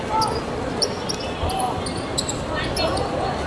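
A football being kicked and bouncing on an outdoor hard court, a few sharp thuds, with players calling out during play.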